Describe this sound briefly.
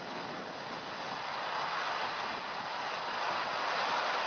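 Airbus A320-214's CFM56 turbofan engines on final approach.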